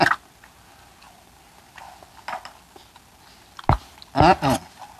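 A man eating from a fork: a single sharp knock about four seconds in, then short chewing and mouth sounds as he takes a bite.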